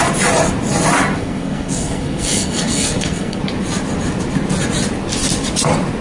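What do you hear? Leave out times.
Pencil drawing on a cardboard sleeve pattern along a plastic curve ruler: scratchy strokes in short runs.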